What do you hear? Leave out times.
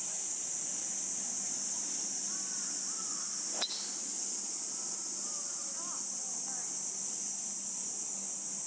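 A steady, high-pitched chorus of summer insects shrilling without a break.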